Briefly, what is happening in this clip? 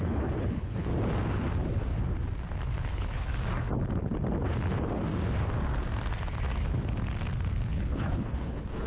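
Wind buffeting an action camera's microphone during a parachute descent under an open canopy: a loud, low rushing noise that swells and eases.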